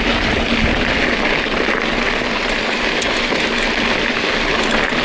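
Mountain bike tyres rolling over a loose gravel road: a steady crunch of stones with many small sharp ticks.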